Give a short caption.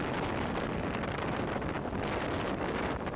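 Heavy wind buffeting on the microphone held out of a moving passenger train's coach, over the steady rushing noise of the train running.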